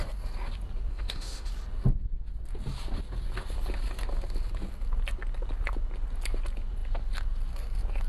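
Close-miked eating sounds: a soft layered crepe cake being chewed, with many small wet mouth clicks and a few spoon scrapes. A brief muffled thump about two and a half seconds in.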